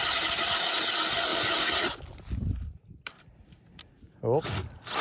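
A DeWalt drill spinning an ice auger, grinding through lake ice as it throws up chips. It cuts off suddenly about two seconds in, once the auger has broken through to water.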